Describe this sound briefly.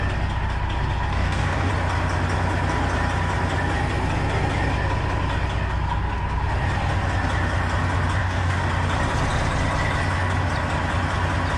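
Detroit diesel engine of a Freightliner semi truck running steadily at low revs, heard from inside the cab, with a faint steady high whine over the deep drone.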